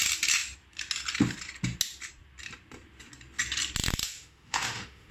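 Cardboard box being handled and opened by hand: a run of short scrapes and clicks on the cardboard and plastic, with a dull knock about three and a half seconds in.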